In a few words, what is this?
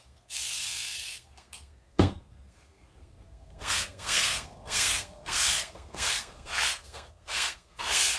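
scrubbing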